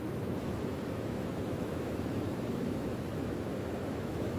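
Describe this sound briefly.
Water cascading over rocks right at the microphone: a loud, steady rushing that does not change.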